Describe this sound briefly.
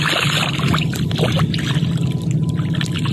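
Shallow muddy seawater sloshing and splashing in uneven spells as an arm and a crowbar work down into a crab burrow under the water, with scattered scrapes and clicks.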